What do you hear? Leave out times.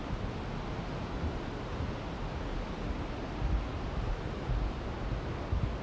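The glacial Aare river rushing through a narrow limestone gorge: a steady, unbroken noise of fast water, with occasional low thumps.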